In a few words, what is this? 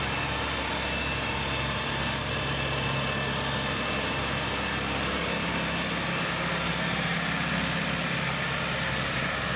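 tractor engine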